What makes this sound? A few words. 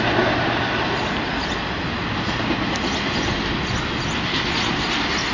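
freight train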